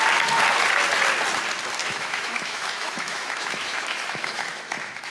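Audience applauding, the clapping slowly dying away and stopping near the end.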